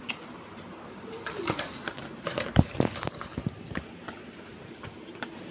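Handling noise around a wire bird cage: scattered sharp clicks, then a rustling, rattling stretch in the middle with one hard knock about three seconds in.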